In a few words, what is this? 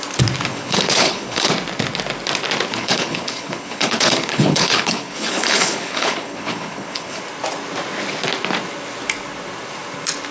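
knocks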